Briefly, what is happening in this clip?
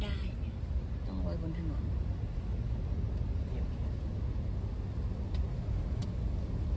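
Steady low rumble of a car driving on a wet road, heard from inside the cabin.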